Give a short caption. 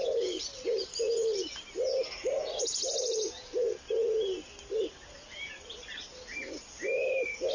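Wild birdsong.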